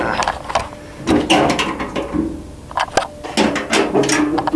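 Metal latch clicking and sheet-metal panels knocking and rattling as a 1980 Gilson garden tractor's hood is unlatched and opened, with one sharp click about three seconds in.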